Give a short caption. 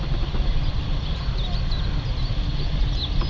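Small songbirds chirping: scattered short calls.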